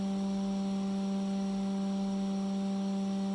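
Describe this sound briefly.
Hot air rework station blowing steadily, heating the solder of an M.2 connector to desolder it: a constant hum with its overtones over a soft rush of air.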